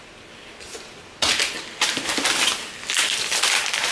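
Packaging rustling and crinkling as items are handled and pulled from a cardboard box, starting about one and a half seconds in.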